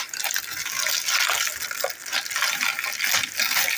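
Plastic bubble mailer crinkling and rustling in an irregular patter of small crackles as hands pull it open.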